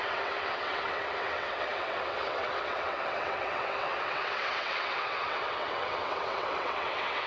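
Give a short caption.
Jet airliner engines running steadily: an even, unbroken rush of engine noise with a faint constant hum underneath.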